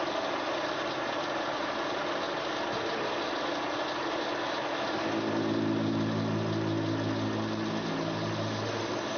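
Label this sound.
metal lathe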